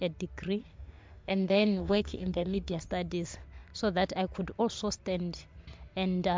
Binga Craft Centre, Zimbabwe - Linda Mudimba – education for rural women like me…
We are sitting with Linda in front of the Binga Craft Centre. I caught up with her here after Linda had a long day of working on deadlines in Basilwizi’s office. We are facing the busiest spot in the district; the market, shops, bars and taxi rank paint a vivid ambient backing track… Linda tells about the challenges that education poses to people from the rural areas and to women in particular; as well as the added challenge young BaTonga are facing as members of a minority tribe in Zimbabwe…